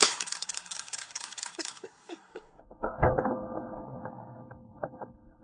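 Paintball gun firing at a raw egg: a sharp crack, then a run of quick clicks. About two and a half seconds in comes a louder, duller bang with a long rushing tail as the egg is hit and bursts apart.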